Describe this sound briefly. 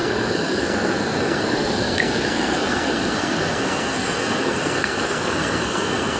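Water rushing steadily over a low-head dam spillway into the river below.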